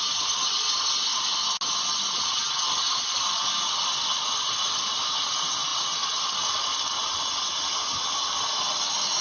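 Handheld angle grinder cutting into a concrete wall, its disc giving a loud, steady, high-pitched grinding hiss, with one momentary break about one and a half seconds in.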